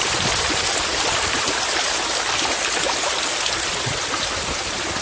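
Running, splashing water from a garden water feature, a steady hiss that grows gradually fainter.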